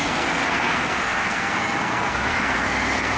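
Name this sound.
vehicle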